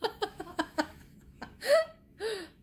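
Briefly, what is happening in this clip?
People laughing and gasping in short bursts, with brief voiced exclamations between them.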